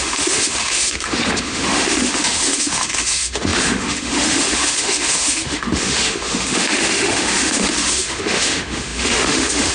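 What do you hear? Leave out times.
Gym chalk crushed and crumbled between bare hands: a dusty crunching that swells with each squeeze, with a few sharp crackles as pieces snap.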